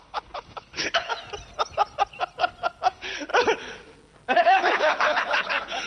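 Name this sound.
laughter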